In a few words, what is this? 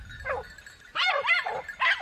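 hound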